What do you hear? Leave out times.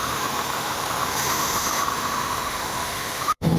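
Small CNC router's spindle running steadily as its engraving bit mills isolation traces into a copper-clad circuit board, with short higher tones coming and going as the machine moves.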